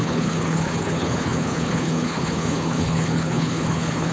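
Bay leaves in hot oil in a nonstick pan sizzling gently, a steady hiss over a constant low hum.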